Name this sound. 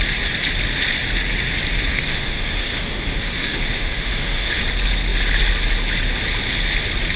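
water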